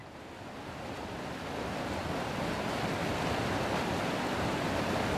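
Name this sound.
water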